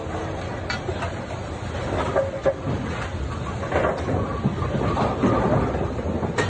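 Brunswick A-2 bowling pinsetters running: a steady mechanical rumble with irregular knocks and clatter of pins and metal parts.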